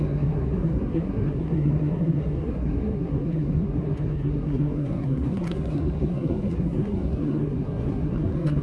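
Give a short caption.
Airbus A320 engines at low taxi thrust, heard inside the cabin: a steady low hum with a constant drone.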